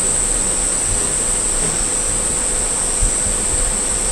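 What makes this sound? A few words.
insects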